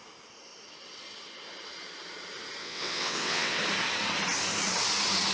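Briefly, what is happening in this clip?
Class 222 Meridian diesel multiple unit passing at speed.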